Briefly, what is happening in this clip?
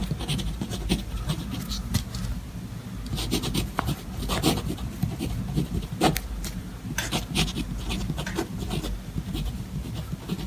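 Pen scratching on paper in short, irregular strokes while writing by hand, faint, over a low steady hum.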